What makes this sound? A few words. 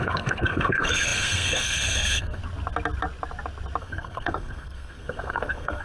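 water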